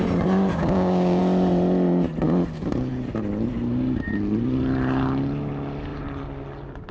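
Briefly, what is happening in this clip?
Mitsubishi Lancer Evolution rally car's turbocharged four-cylinder engine at full throttle.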